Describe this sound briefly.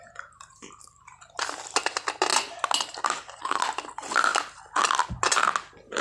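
Crisp crunching and chewing of hard white chalk-like sticks, bite after bite.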